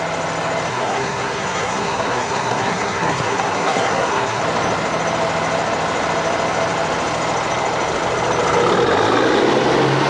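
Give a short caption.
Freightliner dump truck's Cummins diesel engine idling.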